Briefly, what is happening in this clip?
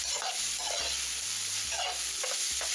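Rice stir-fried with minced pork, egg and holy basil sizzling in a steel pan, stirred and scraped with a spatula and tossed, giving a steady sizzle with frequent short scrapes.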